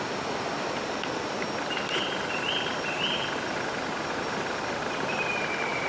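Small birds calling over a steady hiss: three short rising chirps about two seconds in, then a longer, slightly falling whistle near the end. A sharp click sounds about a second in, with a smaller one just before the chirps.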